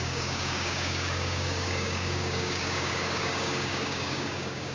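A steady low motor hum over a rushing noise, a little louder in the middle.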